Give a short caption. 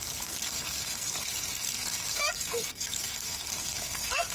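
Water running from an outdoor wall tap and splashing onto the stone ground as a baby's hands play in the stream.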